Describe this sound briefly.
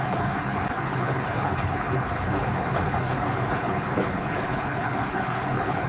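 Tram running along the track, heard from the driver's cab.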